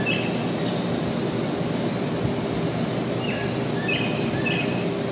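Steady machine hum with a constant low tone, over which a bird gives short high chirps about four times. No sharp bang or knock is heard.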